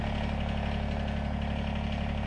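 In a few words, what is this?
tractor engine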